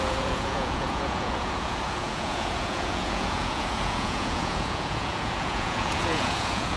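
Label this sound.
road traffic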